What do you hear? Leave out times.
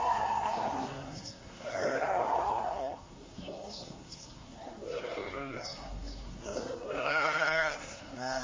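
Livestock bleating.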